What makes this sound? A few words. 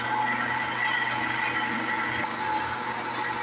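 blender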